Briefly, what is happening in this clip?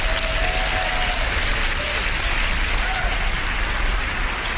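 Large audience applauding and laughing: dense, even clapping with a few short voices heard over it.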